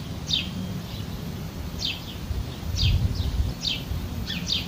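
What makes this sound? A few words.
chirping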